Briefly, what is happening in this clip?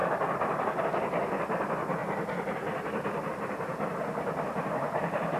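Steam locomotive exhaust beats from the chimney, its 'stack talk'.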